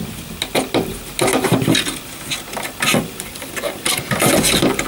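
Rattan core cane stakes rustling and scraping against each other and the woven basket side as they are pushed and threaded into a basket border, with irregular clicks and short scrapes.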